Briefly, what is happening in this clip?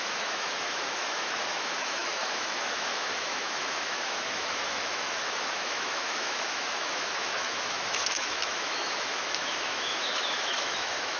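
Shallow river water running over stones, a steady rushing hiss, with a few short sharp clicks scattered through it.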